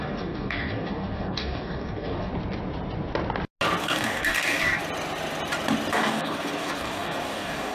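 A car tyre rolling slowly over small items on concrete, with a steady rumble and a few sharp plastic cracks. After an abrupt cut, a tin can is crushed flat under the tyre in several sharp metallic crunches and clinks.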